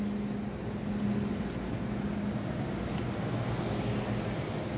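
MTR M-Train electric multiple unit running with a steady low hum and rumble as it pulls away from the platform after the doors close.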